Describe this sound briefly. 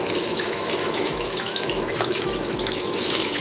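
Mustard oil sizzling in a kadhai as bay leaves and red chillies fry in it: a steady hiss with many small crackles and spits.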